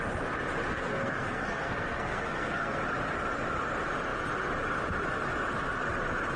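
Steady background noise of a busy exhibition hall: an even wash of sound with no distinct knocks or calls standing out.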